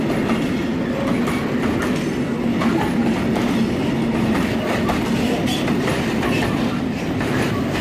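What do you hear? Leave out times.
Diesel-hauled freight train passing close by.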